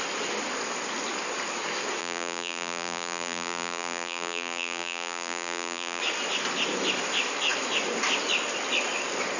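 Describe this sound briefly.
Insects chirping in short, rapid trills, again and again, over a steady background hiss.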